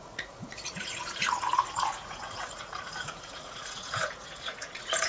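Sake poured from a glass bottle into a cup, splashing and gurgling from about half a second in until just before the end.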